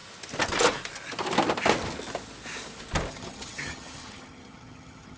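Door of a wrecked car being pushed open: a run of metal clunks and creaks, then a single hard thud about three seconds in.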